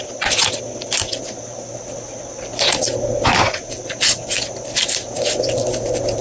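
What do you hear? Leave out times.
Glossy slime being peeled and squeezed out of plastic moulds: sharp sticky clicks and crackles, with crinkling of the thin plastic tray.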